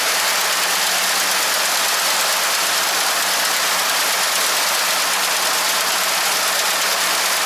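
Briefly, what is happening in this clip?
Combine harvester's engine running steadily: a loud, even drone with a constant low hum.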